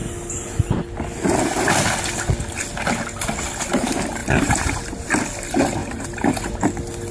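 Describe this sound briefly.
A pig grunting and shifting its weight in a shallow plastic kiddie pool, the water sloshing and splashing around it in short, irregular bursts.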